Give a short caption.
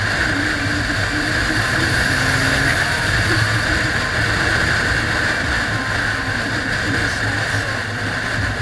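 Car driving at speed, heard through a camera mounted outside on its body: a steady rush of wind over the microphone, with engine and tyre noise underneath.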